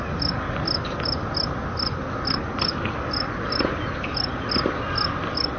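An insect chirping in short high-pitched pulses, about three a second at slightly uneven spacing, over a steady low outdoor rumble. There are a couple of faint knocks about three and a half and four and a half seconds in.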